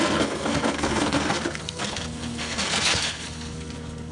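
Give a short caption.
Hydraulic concrete crusher jaws on an excavator crushing reinforced concrete: repeated spells of loud crunching and cracking as the concrete breaks, with short lulls between bites, over the steady running of the excavator's engine.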